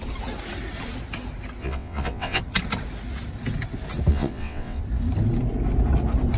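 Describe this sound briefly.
Nissan Armada SUV's V8 running at idle.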